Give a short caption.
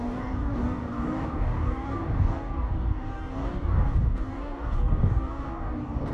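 Electric dirt bike's motor whining while riding on pavement, the pitch rising and falling with the throttle, over a low rumble of wind on the microphone.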